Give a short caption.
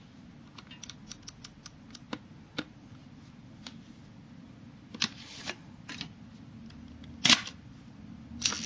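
Mechanical clicks and clacks from a 1953 Hasselblad 1000F medium-format camera being worked by hand. First comes a quick run of small clicks.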